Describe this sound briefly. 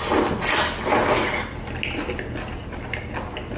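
A person chewing a mouthful of stir-fried octopus and rice, with small clicks of wooden chopsticks against a rice bowl.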